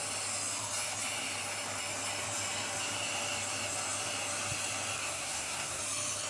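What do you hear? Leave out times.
Vacuum cleaner running: a steady motor whine under rushing suction air.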